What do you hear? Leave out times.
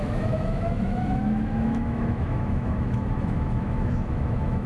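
Rolls-Royce Trent XWB turbofans on an Airbus A350 spooling up for takeoff, heard inside the cabin.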